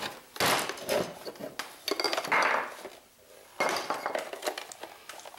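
Plastic housing and parts of a CPAP machine clattering and knocking as it is pried apart and handled on a wooden workbench: several separate spells of rattling and clunks.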